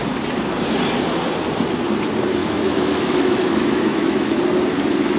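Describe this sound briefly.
Street traffic noise.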